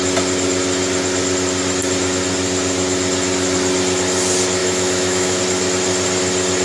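A steady electrical hum with hiss, several fixed tones held without change, and a faint click about half a second in.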